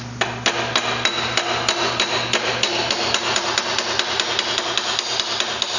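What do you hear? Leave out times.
Rapid light taps of a steel ball-peen hammer on the metal hub of a transplanter's dial, driving the dial onto its keyed shaft.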